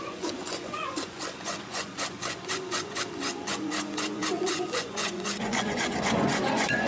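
Kalabasa squash, and then carrot, rubbed on a stainless steel box grater: a rhythmic rasping of about four grating strokes a second.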